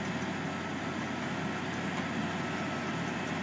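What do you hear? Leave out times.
Steady drone of heavy farm machinery running together: a sugar beet harvester unloading beets from its elevator into a truck's trailer, with a tractor and trailer running alongside.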